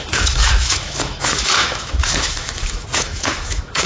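Tarot cards being shuffled by hand: a string of short, irregular rustling riffles, a few each second.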